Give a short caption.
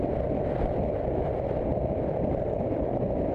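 Motorcycle ridden at a steady pace, heard onboard: a steady rush of wind on the microphone over the engine running evenly.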